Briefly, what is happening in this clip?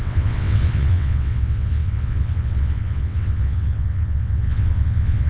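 Jeep TJ engine running at low revs while rock crawling, a steady low rumble whose pitch steps up and down a couple of times as the driver works the throttle.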